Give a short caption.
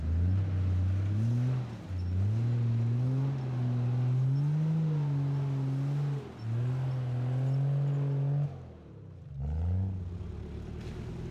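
Off-road 4x4 truck engine revving up and easing off as it pulls through mud.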